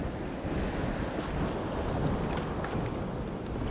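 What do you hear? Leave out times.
Wind blowing on the microphone over the sound of water, a steady rushing noise that is heaviest in the low end.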